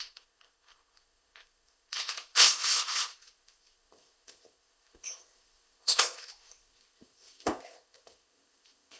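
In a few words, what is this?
impact driver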